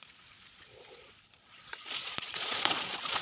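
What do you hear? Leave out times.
Dry reeds and grass rustling and crackling as someone pushes through them by hand, in three bursts with quieter gaps between, with a few sharp cracks among them.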